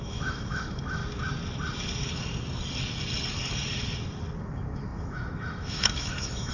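A crow cawing in two quick runs of about five short, evenly spaced caws each, over a steady low background rush. A single sharp click comes about five and a half seconds in.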